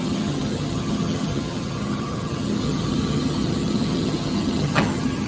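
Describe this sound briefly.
Hydraulic power unit of a horizontal scrap metal baler running with a steady hum.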